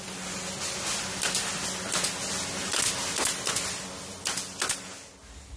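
About seven sharp, irregularly spaced clicks over a faint steady hum.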